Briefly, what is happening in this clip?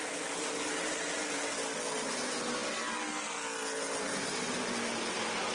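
A field of tour-type modified race cars running at full throttle, their V8 engines a steady layered drone.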